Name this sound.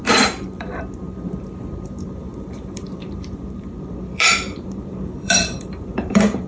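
spoon and dishes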